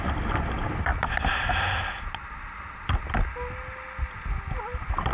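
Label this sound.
scuba bubbles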